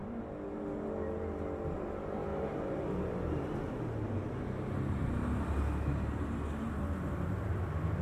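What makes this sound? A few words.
vehicle engine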